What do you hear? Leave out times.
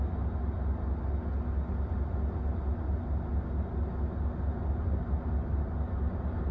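Metra MP36PH-3S diesel locomotive standing at the platform with its engine running, a steady low rumble.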